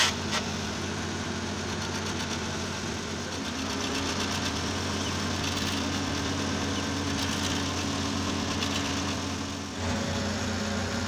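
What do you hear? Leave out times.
Farm machinery's engine running steadily close by while a tractor front loader lifts small square hay bales.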